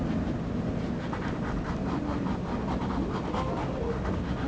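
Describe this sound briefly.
Nylon flat brush scratching and dabbing acrylic paint onto a stretched canvas in quick, irregular strokes.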